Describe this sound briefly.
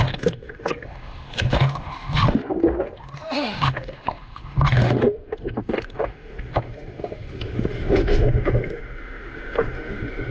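Water gurgling and sloshing, muffled as heard through a GoPro's waterproof housing while snorkeling, with frequent short splashes and a low rumble.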